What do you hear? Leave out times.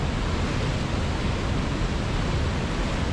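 Steady rushing roar of white water: a mountain river tumbling over boulders below a waterfall.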